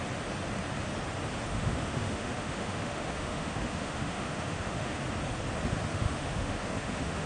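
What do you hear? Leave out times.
Düden waterfall: water rushing and crashing over rocks as a steady, dense hiss of white water.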